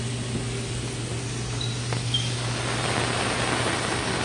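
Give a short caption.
Handheld electric fogger spraying disinfectant mist: a steady motor hum under a constant hiss.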